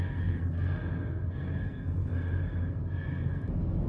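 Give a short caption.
Steady low rumble of a car driving, heard from inside the cabin.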